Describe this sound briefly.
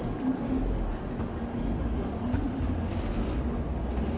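Railway station ambience: a steady low rumble and hum, with a few light clicks scattered through it.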